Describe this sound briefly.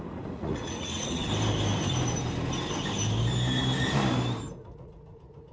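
Kurihara Electric Railway ED20 electric locomotive moving slowly over the tracks. Its wheels click over the rail joints.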